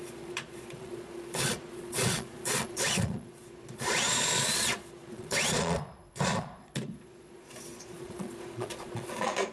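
Power drill driving SPAX wood screws through a Sundown Z15 subwoofer's mounting flange into the wooden enclosure: four short bursts, then one longer run of about a second whose whine rises and then holds, then two more short bursts.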